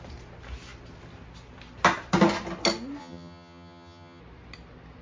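Metal spoon clinking against the inside of a drinking glass while stirring a drink: a quick run of sharp clinks about two seconds in.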